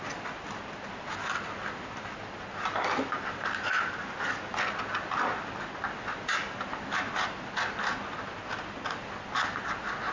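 Stiff folded paper crinkling and crackling in the hands as pleated pieces are worked onto a thin wooden skewer: faint, irregular clicks and rustles, busiest about a third of the way in, with a sharper click near the end.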